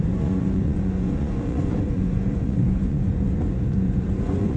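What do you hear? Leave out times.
BMW 328i rally car's engine pulling at fairly steady revs, heard from inside the cabin, over the rumble of tyres on a gravel road.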